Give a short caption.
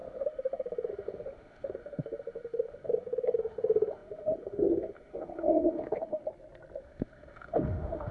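Underwater sound picked up by a submerged camera: scattered sharp clicks and pops with water gurgling.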